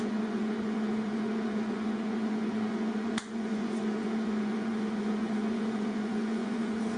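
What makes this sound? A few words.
welder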